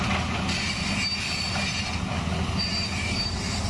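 Tracked excavator working: a steady engine rumble with high metallic squeals, twice.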